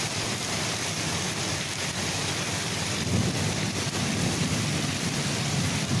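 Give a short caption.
Heavy rain falling steadily.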